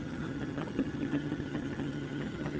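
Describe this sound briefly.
Small single-cylinder four-stroke dirt bike (Honda CRF150F) running steadily at low speed over a rough dirt track, with scattered knocks and clatter from the bumps.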